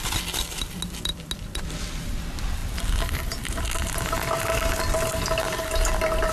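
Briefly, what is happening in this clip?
Hot water pouring in a thin stream from a gooseneck kettle onto coffee grounds in a paper pour-over filter, with the brewed coffee trickling and dripping into the mug below. A steady ringing tone runs through the pour, and a few sharp clicks stand out.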